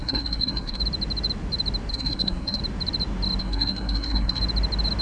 Olomouc, Czech Republic - Railway station crickets
At the crossing in front of the railway station, waiting for the connection
5 September 2012, 23:56